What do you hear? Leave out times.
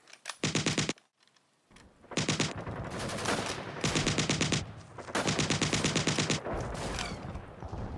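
Gunfire.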